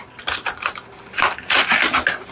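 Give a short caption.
Stiff clear plastic clamshell packaging being pried open and handled, with irregular crackling, snapping clicks and rustling of plastic and its card insert as the mouse is pulled out.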